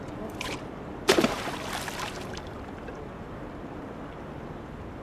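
An object thrown into a river hits the water with a sudden sharp splash about a second in, followed by about a second of water sloshing and settling.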